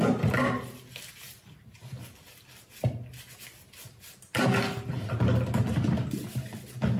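A plastic baby bottle being scrubbed with a bottle brush and handled at a stainless steel sink: rubbing and scraping with knocks against the sink, a sudden knock about two and a half seconds in, and a longer bout of scrubbing near the end.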